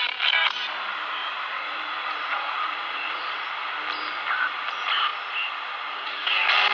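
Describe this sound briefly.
Spirit box sweeping through radio stations.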